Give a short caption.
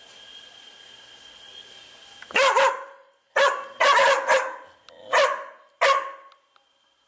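A big black dog barking.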